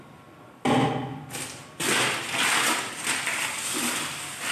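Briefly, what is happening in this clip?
Cleaning and handling noises at a glass TV stand.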